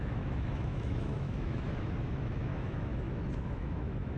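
Steady traffic and road noise heard from a moving vehicle on a city street, a low rumble of engines and tyres with no single source standing out. A short sharp click sounds near the end.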